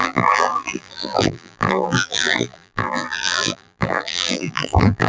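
Metal spoon scraping and knocking against the inside of a plastic tub in short, irregular strokes as gelatin is scooped out.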